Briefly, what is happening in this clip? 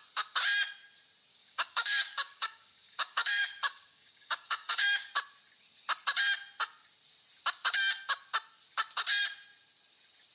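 Hen cackling.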